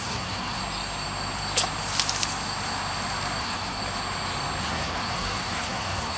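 Steady outdoor background noise with a faint high whine, and a few light clicks about one and a half seconds in; no barking or yipping.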